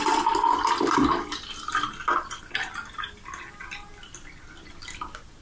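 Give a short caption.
A blended mint margarita is poured from a glass blender jar into a glass over ice.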